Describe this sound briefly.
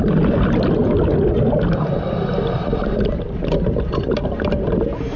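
Steady, muffled underwater rumble and gurgling picked up by a diver's camera at depth, with scattered small clicks, typical of scuba bubbles and water moving past the camera housing.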